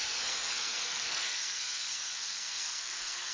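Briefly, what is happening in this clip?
Steady hiss of steam escaping from a steam locomotive standing on a turntable.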